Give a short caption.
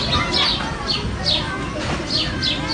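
A mixed chorus of aviary birds: many short, high chirps in quick succession, with a few softer arched calls from a larger bird now and then.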